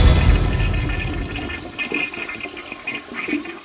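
A rushing, water-like noise that fades away over the first second or two, leaving only faint scattered rustles.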